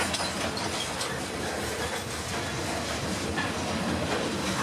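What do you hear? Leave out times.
Covered hopper cars of a freight grain train rolling past close by.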